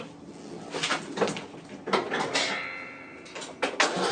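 Knocks and clunks as a person climbs onto a riding lawn mower and settles into the seat, with a brief whine about two and a half seconds in. About three and a half seconds in, the mower's Briggs & Stratton 18.5 hp Intek engine starts and keeps running loudly.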